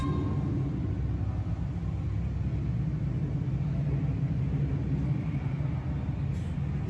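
First-generation Acura NSX's V6 engine running with a low, steady rumble as the car rolls slowly past at low speed.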